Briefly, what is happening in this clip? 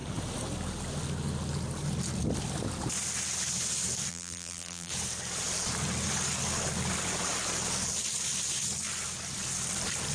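Boat motor running with a steady low hum.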